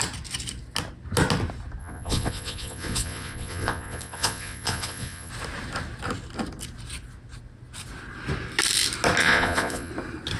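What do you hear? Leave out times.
Precision screwdriver backing out small screws from a laptop's display hinges: scattered light metal clicks and ticks.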